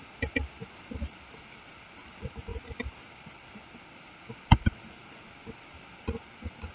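Scattered clicks of a computer mouse and keyboard over faint hiss: a quick double click about half a second in, single clicks around the middle, the loudest about four and a half seconds in, and another double click near the end.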